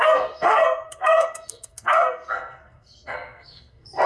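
A dog barking: a run of about five short barks, four close together, then a fainter one near the end.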